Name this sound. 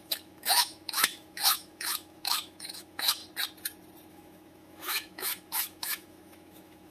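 file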